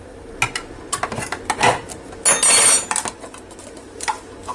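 Ring-pull lid of a steel soup can being opened: a few small metal clicks, then a brief scraping rip about two and a half seconds in as the lid peels back, followed by more light clicks.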